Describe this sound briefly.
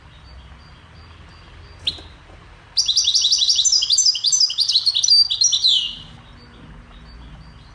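European goldfinch singing.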